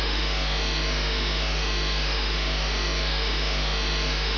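Steady electrical mains hum, a low drone that holds even throughout.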